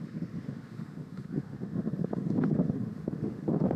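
Wind buffeting a phone microphone, an uneven low rumble that gusts louder for the last second and a half.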